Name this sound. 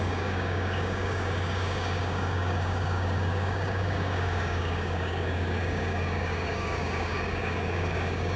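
diesel engine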